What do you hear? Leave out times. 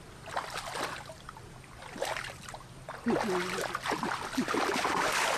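Water splashing.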